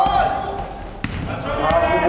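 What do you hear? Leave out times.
A basketball being dribbled, bouncing on a hardwood gym floor, with players' voices calling out through much of it, the sound echoing in the large hall.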